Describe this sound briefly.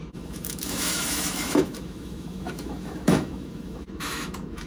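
Kitchen handling sounds.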